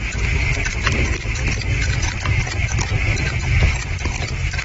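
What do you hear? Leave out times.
Steel barber's scissors snipping hair over a comb.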